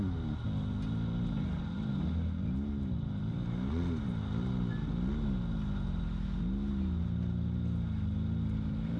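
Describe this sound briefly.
An off-road vehicle's engine revving up and down again and again while it is driven along a rough dirt trail.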